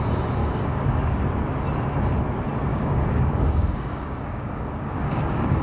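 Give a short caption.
Steady road and engine noise heard from inside a moving car's cabin, dominated by a deep low rumble.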